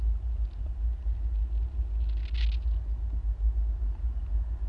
recorded some big structure with contact mics and there were ants walking everywhere...and they...scream
Utena, Lithuania, 17 July 2018, 19:05